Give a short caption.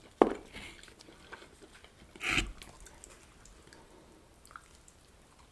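Close-miked chewing and biting of pizza, wet mouth sounds with soft crunches of crust.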